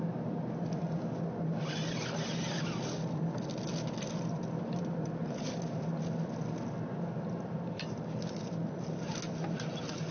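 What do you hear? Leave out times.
Axial SCX10 radio-controlled crawler creeping up a slope of dry leaves.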